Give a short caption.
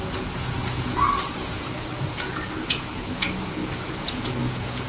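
Wet mouth clicks and smacks of people chewing ripe mango, irregular and close to the microphone, over a faint low hum.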